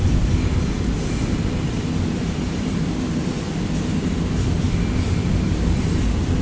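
A steady low rumble of background room noise, with no distinct events.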